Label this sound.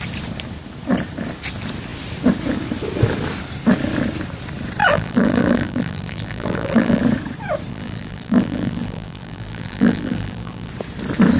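cat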